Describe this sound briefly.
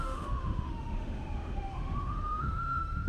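Street traffic rumble.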